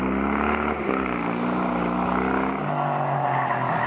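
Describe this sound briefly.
Rally car engines revving hard and dropping back repeatedly as the cars accelerate and brake through a tight course, with some tyre squeal and skidding on the wet surface.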